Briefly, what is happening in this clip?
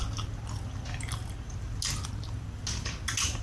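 Close-up chewing and mouth clicks of a person eating rice and carp curry by hand, irregular and frequent throughout, with fingers mixing rice on a steel plate and a couple of dull knocks.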